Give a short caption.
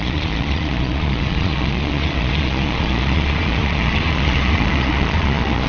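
Freight train led by Alco C430 and C424 diesel locomotives passing close by, with a steady heavy engine rumble.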